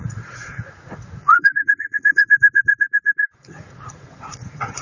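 A trilled whistle: a short rising start, then rapid even pulses, about nine a second, held on one steady pitch for about two seconds.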